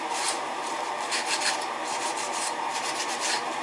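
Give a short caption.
Paper towel rubbed over a balsa-wood elevator frame, wiping excess thin CA glue off the joints: a steady scratchy rubbing made of many quick, short strokes.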